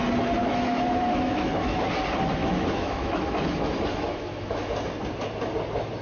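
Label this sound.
electric train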